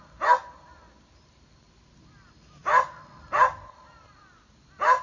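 Beagle-type dog barking sharply at a bird perched on a treetop, four single barks: one about half a second in, a quick pair around three seconds, and another near the end.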